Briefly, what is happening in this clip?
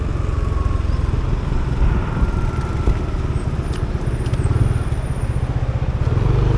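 Yamaha motor scooter's engine running while it rides along a road, its pitch rising and falling with speed, under heavy wind rumble on the microphone.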